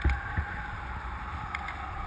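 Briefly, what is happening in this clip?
Wind rushing over the camera of a tandem paraglider in flight, with a low rumble, a single wavering tone and frequent sharp clicks.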